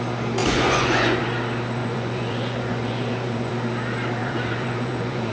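Industrial painting robot arm moving along a louver: its servo motors whine up and down over a steady machine hum. A short hiss with a click at its start comes about half a second in.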